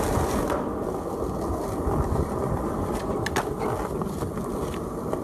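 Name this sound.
skateboard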